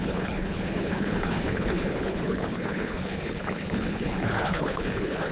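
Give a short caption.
Mountain bike riding a dirt and rock singletrack: steady tyre noise and rattling of the bike over the ground.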